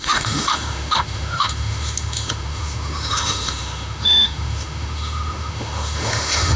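Fingers scratching and scraping dry, crumbly soil: four sharp crunching scrapes in the first two seconds, then fainter scratches over a low steady rumble.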